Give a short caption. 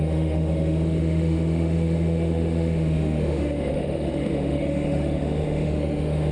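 Off-road vehicle's engine running at a steady travel speed, a loud drone that holds nearly one pitch, heard from the cab behind the windshield.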